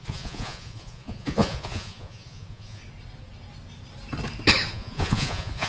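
A kitten scrabbling over and into cardboard boxes: scattered light knocks and rustles of cardboard, with two louder thumps, one about one and a half seconds in and another later on.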